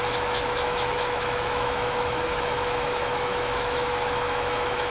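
Nail-table dust collector fan running steadily: an even rush of air with a constant motor hum.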